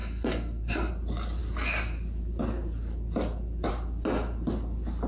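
Metal fork stirring a thick cornbread batter in a bowl, with short irregular clinks and scrapes of the fork against the bowl.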